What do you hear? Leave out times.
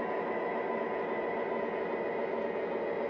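O-gauge model train running on the track: a steady whirring hum with a constant faint whine from its electric motor and wheels.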